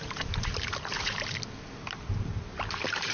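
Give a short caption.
A dog swimming in a pond.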